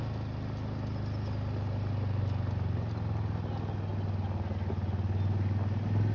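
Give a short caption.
ATV engine running at a steady low speed, a low drone that grows gradually louder as the quad approaches.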